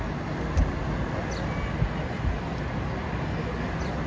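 Steady outdoor city background noise: a low hum of distant traffic. A few short low thumps hit the microphone, about a second in and twice around two seconds in.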